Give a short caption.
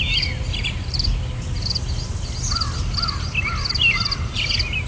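A background nature track of insects chirping in a fast, even pulse, with many short bird chirps and twitters over it and a low rumble underneath.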